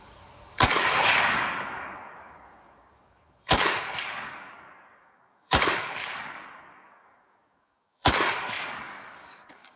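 Four single shots from a PSL-54C semi-automatic rifle in 7.62×54mmR, fired a few seconds apart. Each crack is followed by an echo that dies away over a second or two.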